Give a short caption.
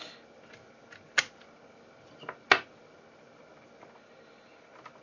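A few sharp clicks and knocks of plastic parts and components being handled inside an opened Sony Vaio laptop.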